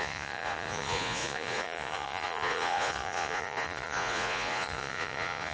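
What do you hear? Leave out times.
Basketball game in a large gym: a ball bouncing on the hardwood court amid spectators' voices.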